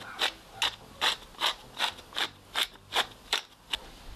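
Hand pepper mill grinding black pepper: a dry crunching click with each twist, about two and a half a second, stopping near the end.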